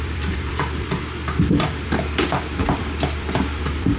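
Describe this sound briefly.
Irregular light knocks and taps of cucumbers and peels being handled and set down on a plastic cutting board, over a steady low hum.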